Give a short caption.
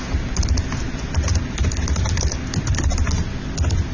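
Computer keyboard typing.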